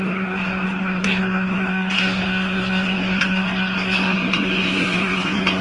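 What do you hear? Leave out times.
Gas wok burner running with a steady low hum and roar, with a metal ladle knocking sharply against the carbon-steel wok a few times.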